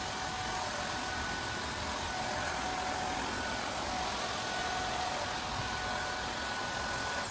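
Cordless handheld vacuum cleaner running steadily, a rushing of air with a high motor whine. It is switched off near the end, and the whine falls away as the motor spins down.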